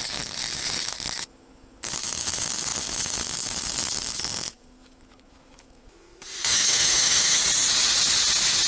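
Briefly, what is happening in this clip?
Electric arc welder laying a series of short welding beads on steel.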